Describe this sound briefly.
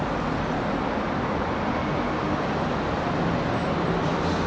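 Steady outdoor background rumble and hiss, like distant road traffic, with no distinct events.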